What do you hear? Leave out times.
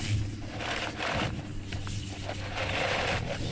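Black corrugated plastic drain tile being dragged through a trench and under a concrete sidewalk.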